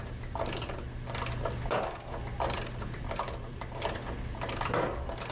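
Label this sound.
ratchet wrench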